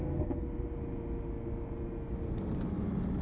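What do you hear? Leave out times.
Mercedes-Benz SLS AMG's 6.2-litre V8 heard from inside the cabin: a handful of short throttle blips while it waits.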